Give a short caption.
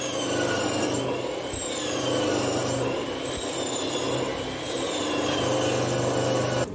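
Table-mounted high-speed power tool cutting along a wooden door-frame board as it is fed across the table: a high motor whine that sags and wavers in pitch again and again under the load of the cut.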